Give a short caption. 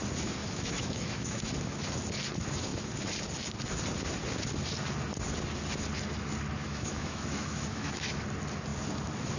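A concrete truck's diesel engine running steadily, heard under heavy rubbing, handling and wind noise on a covered microphone.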